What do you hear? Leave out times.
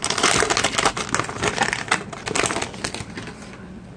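Magic.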